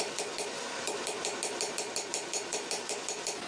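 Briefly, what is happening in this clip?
Blacksmith's hammer striking red-hot steel on an anvil in a steady run of blows, each with a bright anvil ring.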